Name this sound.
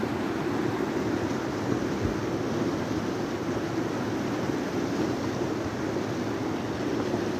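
flowing water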